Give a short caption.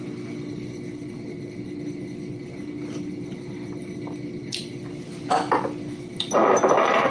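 Metal spoon stirring coffee in a glass mug, clinking against the glass in several short spells.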